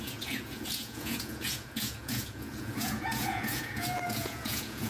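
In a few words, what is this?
fish scaler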